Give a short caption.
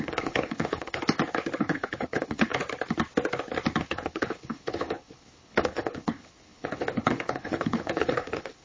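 Fast typing on a NuPhy Air75 low-profile mechanical keyboard with Gateron Brown switches: a dense run of keystroke clacks with a few brief pauses.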